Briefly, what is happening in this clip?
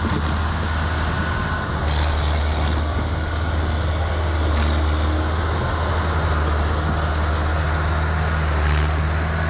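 Mahindra Arjun 555 DI tractor's diesel engine working hard under heavy load as it pulls a trolley full of soil. The engine note holds steady.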